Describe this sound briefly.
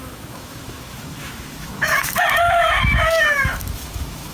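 Chicken calling.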